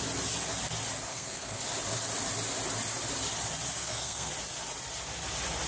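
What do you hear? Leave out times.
Automatic car wash heard from inside the vehicle's cabin: water spray beating on the windshield and glass over the wash machinery, a loud steady rush.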